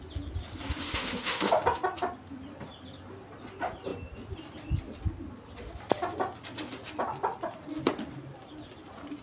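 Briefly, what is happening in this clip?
Pigeons cooing steadily in the background, with short high bird chirps.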